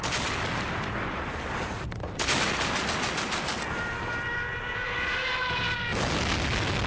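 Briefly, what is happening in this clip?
Battle noise of dense gunfire mixed with heavy gun and artillery blasts, cut together in short sections that start and stop abruptly.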